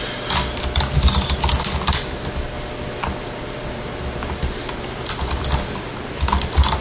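Computer keyboard keys being typed, a few separate, irregular keystrokes and clicks over a low steady hum.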